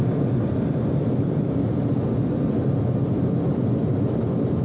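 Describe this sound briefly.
Steady cabin roar of a jet airliner's engines and rushing air during the climb after takeoff, heard from a window seat.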